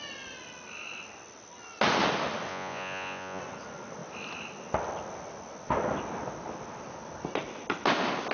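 Aerial fireworks shells bursting: one loud bang about two seconds in with a long rumbling echo, two more bangs a few seconds later, then a quick run of sharp cracks near the end. Insects chirp faintly in the gaps.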